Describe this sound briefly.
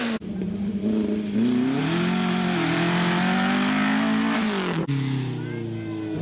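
Historic rally cars passing one after another, their engines revving hard under acceleration, with the pitch climbing and dropping through repeated gear changes. The sound breaks off abruptly several times between passes, the first pass being a Ford Anglia.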